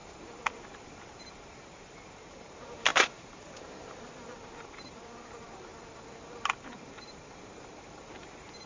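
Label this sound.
clicks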